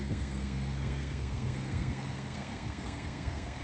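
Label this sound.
engine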